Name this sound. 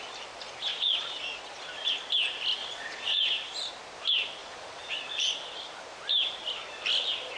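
bird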